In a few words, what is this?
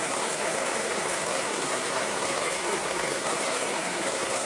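diesel locomotive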